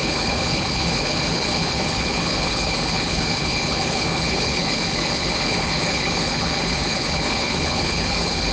Brewery Moucha, sounds of brewing craft beer, Údolní, Praha-Praha, Czechia - Brewery atmosphere
The general brewery atmosphere when the processes are on-going and it's a question of waiting the appropriate amount of time.
Praha, Česko, 7 April 2022